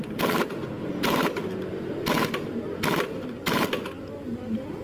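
Impact wrench hammering the variator nut of a scooter's CVT tight, in five short rattling bursts about a second apart.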